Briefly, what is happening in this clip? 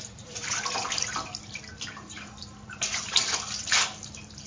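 Water splashing and sloshing in a large aluminium basin as hands rub and dip a small body in soapy water, in irregular bursts throughout.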